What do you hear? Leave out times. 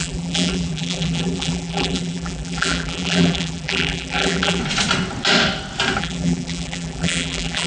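Light metallic clicks and clinks of drum brake hardware, the self-adjuster parts and springs, being handled and fitted by hand.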